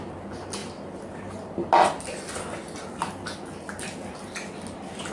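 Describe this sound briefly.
Close-up eating sounds of roasted chicken legs being torn and chewed by hand: faint, irregular wet smacks and mouth clicks.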